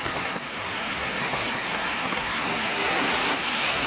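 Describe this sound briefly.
Steady rain falling on wet pavement and fallen leaves, with cars passing on the wet road.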